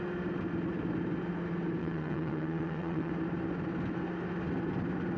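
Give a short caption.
Engine drone and road noise inside a vehicle cruising at a steady highway speed, with a constant hum that never changes in pitch.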